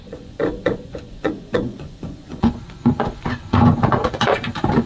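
Irregular light clicks and knocks of kitchen utensils and containers being handled on a galley counter, with two louder knocks about four seconds in.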